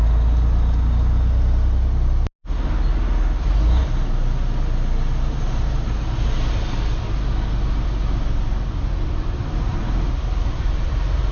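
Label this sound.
truck engine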